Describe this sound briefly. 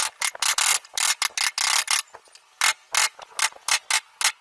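A steel hand chisel paring pine, in quick short cuts that come singly and in dense rapid runs.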